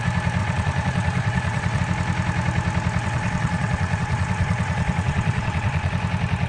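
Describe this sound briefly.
Motorcycle engine idling steadily, with a fast, even pulse.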